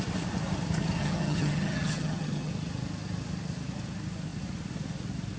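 Low, steady hum of a motor engine running nearby, loudest between one and two seconds in and then easing off slowly.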